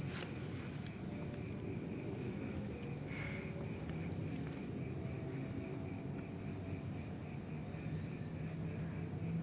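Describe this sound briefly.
Crickets chirring in a steady, continuous high trill, with a few faint ticks from hands handling cloth.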